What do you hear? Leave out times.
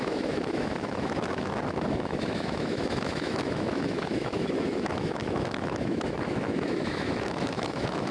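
Stormy sea surf breaking and washing up a sandy beach, mixed with strong wind buffeting the microphone in a loud, steady rush.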